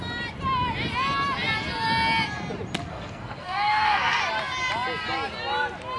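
High-pitched voices of girls shouting long, drawn-out calls in two stretches, typical of players cheering from the dugout. A single sharp click comes about halfway through.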